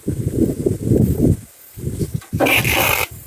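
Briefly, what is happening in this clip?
Handling noise from work in a backhoe loader's engine bay, with the engine off: scattered knocks and rattles as the air filter housing cover is handled and lifted off.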